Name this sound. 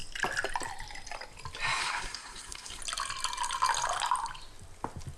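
pouring drink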